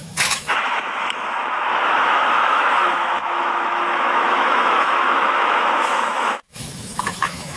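Plastic toy trucks clatter briefly in a basket, then a steady, thin, tinny rushing noise from a real concrete mixer truck runs for about six seconds and cuts off suddenly. A few faint clicks of toys being handled follow.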